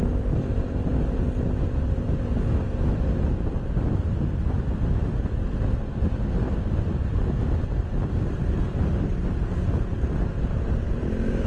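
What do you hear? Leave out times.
Wind rushing over the microphone of a moving motorcycle, with the steady drone of its single-cylinder Honda ADV150 scooter engine underneath.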